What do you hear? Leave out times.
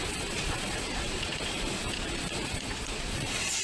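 Computer mouse clicking and scrolling as a photo is moved and zoomed on screen.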